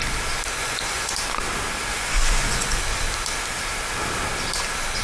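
Computer mouse clicking: a handful of single clicks spaced irregularly, one a little louder about two and a half seconds in, over faint room hiss.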